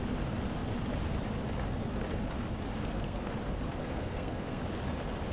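Heavy rain heard from indoors, drops hitting window glass in a steady wash, with a low rumble underneath and faint scattered ticks of single drops.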